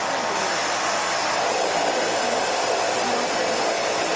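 Steady drone and hiss of a seaplane's engines and propellers, heard from inside the cabin as it taxis on the water.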